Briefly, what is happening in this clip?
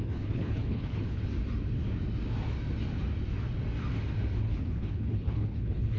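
Double-stack container train's loaded well cars rolling past: a steady low rumble of steel wheels on the rails.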